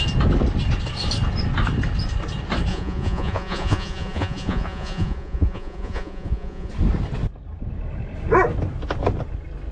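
Steady low rumbling noise with scattered knocks and clatter from moving about a sailboat's cockpit. About eight and a half seconds in, a dog gives a short whine.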